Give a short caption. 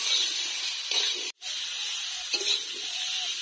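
Metal spatula scraping and turning cauliflower and potato pieces in a metal karahi, over a steady sizzle of frying in oil, as the vegetables are sautéed with spices and salt.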